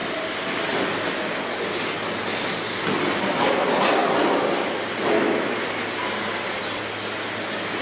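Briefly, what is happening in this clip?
Radio-controlled race trucks running laps.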